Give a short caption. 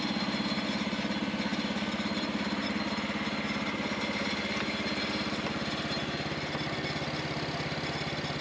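Small gas engine of a Norwood LumberMate portable bandsaw mill running steadily.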